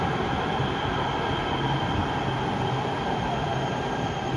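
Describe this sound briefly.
Light rail train pulling into an underground station and slowing to a stop.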